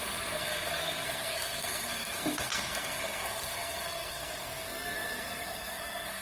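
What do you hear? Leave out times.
Medium-speed wire EDM machine running a cut: a steady mechanical hum and hiss with faint high whining tones, from the travelling molybdenum wire drive and the coolant stream on the workpiece.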